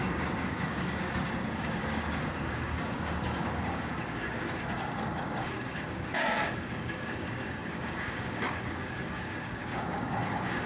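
Steady low machinery hum, with a single sharp knock about two-thirds of the way through and another just at the end.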